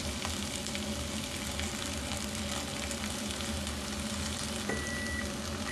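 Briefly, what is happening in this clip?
Sausages and chopped vegetables sizzling in a hot wok while a spatula stirs and scrapes them, with small clicks against the pan. The sizzle steps abruptly louder or quieter a few times.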